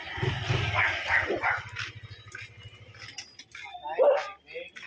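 A dog barking, with the loudest bark coming near the end.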